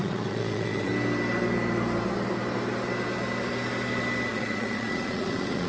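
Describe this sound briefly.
Old Eureka upright vacuum cleaner running steadily over carpet: a constant motor hum with a thin high whine on top.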